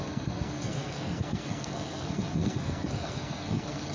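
High-pitched animal squeaks played from a phone's small speaker, coming in quick pairs about a second in and again about three seconds in, over irregular low knocks and rumble.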